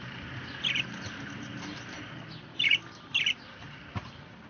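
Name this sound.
lovebird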